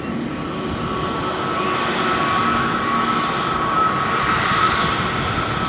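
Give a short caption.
Airbus A321neo's Pratt & Whitney geared turbofan engines running at taxi power.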